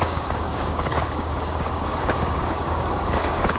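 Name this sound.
motorcycle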